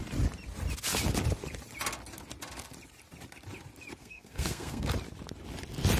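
Woven plastic sack being handled and shifted: irregular rustling and crinkling, with several louder scrapes.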